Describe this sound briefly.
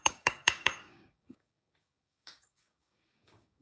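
Metal spoon tapping against a glass in three quick runs of sharp clinks, some ringing on, as flour is spooned out.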